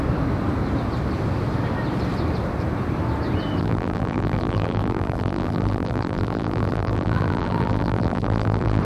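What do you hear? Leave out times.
Outdoor ambience: a steady background hubbub with small birds chirping now and then.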